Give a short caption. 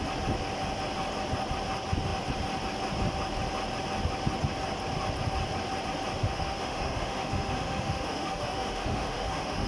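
Face mill with carbide inserts on a conventional milling machine taking a cut across a metal block at a slow feed: a steady cutting noise with a constant whine over fine, rapid rattling as the inserts chip the metal.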